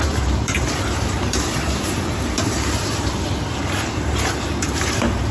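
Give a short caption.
Chicken pieces in a dark soy and ginger sauce sizzling in a stainless steel pan, with a metal spatula stirring and clinking sharply against the pan at irregular moments.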